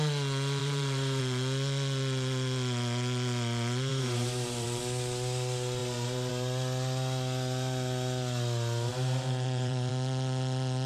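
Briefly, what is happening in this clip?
Gas chainsaw running at high speed, cutting into a large tree trunk. The engine note holds steady for long stretches.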